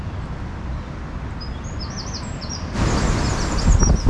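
Small bird singing a run of quick, high chirps over a steady low rumble on the microphone; the rumble grows louder about three seconds in.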